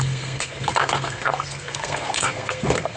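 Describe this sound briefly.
Land crabs being handled in a plastic basin: irregular sharp clicks, knocks and scrapes of shell and claws against each other and the tub.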